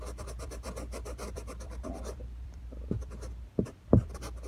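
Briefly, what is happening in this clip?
Sharpie permanent marker drawing on a plastic bin lid: the felt tip scratches across the plastic in runs of short strokes with brief pauses, and a few sharp taps now and then.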